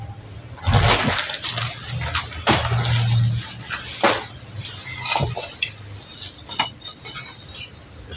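Pruned vines and dry garden debris rustling and crackling as they are gathered by hand, with a few sharp snaps. The loudest are about three and four seconds in, and the handling dies down near the end.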